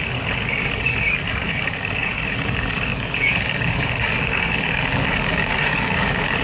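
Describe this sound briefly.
Model trains running on the layout: a steady whine from the motors and wheels on the track over a low, engine-like rumble.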